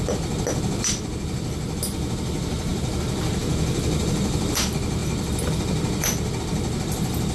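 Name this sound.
flintknapping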